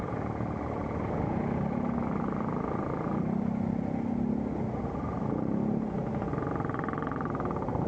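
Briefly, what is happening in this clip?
Motorcycle engine running at low speed in slow, congested traffic.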